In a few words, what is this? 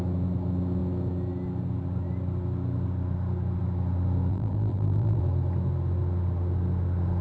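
engine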